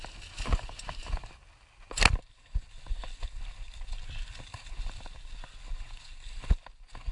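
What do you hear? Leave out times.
Bicycle ridden fast over a thick layer of dry fallen leaves: tyres rustling and crunching through the leaves, with a few sharp knocks as the bike jolts over bumps.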